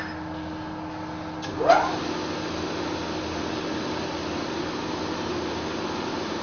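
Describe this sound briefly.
Milling machine spindle running with a small twist drill cutting into a steel cylinder, drilling a port hole.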